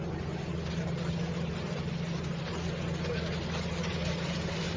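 A boat's engine running steadily at low revs, an even low drone.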